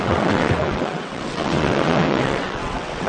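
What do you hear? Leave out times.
Wind buffeting the microphone as a steady rushing noise, with faint voices in the background.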